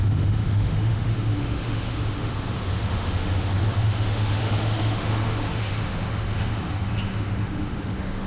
amsterdam, vijzelstraat, traffic and bells
different kind of traffic passing by. in the distance an hour bell
international city scapes - social ambiences and topographic field recordings
Amsterdam, The Netherlands, July 2010